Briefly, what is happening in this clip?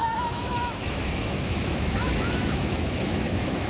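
Sea surf breaking and washing up a sandy beach.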